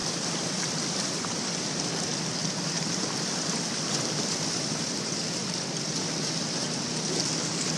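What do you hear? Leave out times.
A boat's hull pushing through broken river ice: a steady noise of ice and churning water, over a low, steady engine hum.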